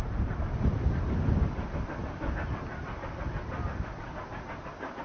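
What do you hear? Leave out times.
Cumbres & Toltec narrow-gauge steam train running at a distance.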